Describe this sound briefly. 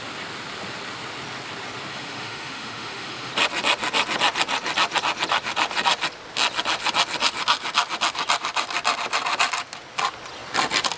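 Hand saw cutting through bamboo in quick back-and-forth strokes.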